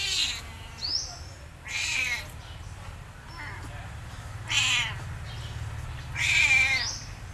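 Newborn kittens mewing: four thin, high-pitched, wavering cries about two seconds apart, over a low steady hum.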